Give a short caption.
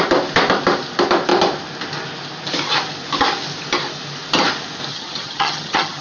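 A spoon scraping and clacking against a pan in quick, steady strokes while goat offal sizzles over a high flame, its cooking liquid boiling off.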